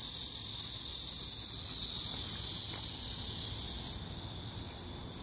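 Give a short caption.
A chorus of summer insects singing, a steady high-pitched shrill.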